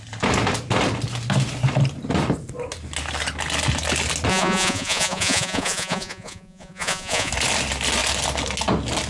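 Irregular crinkling and light knocks of a plastic cup being handled close to the microphone.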